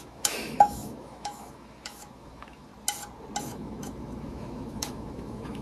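Wooden chopsticks tapping and scraping against a non-stick frying pan as stir-fried potato and carrot strips are pushed out into a bowl: a dozen or so light, irregular clicks, some with a short metallic ring.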